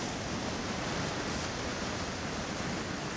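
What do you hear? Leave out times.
Heavy surf breaking and washing over a rocky reef: a steady rush of waves and foaming water with no single crash standing out.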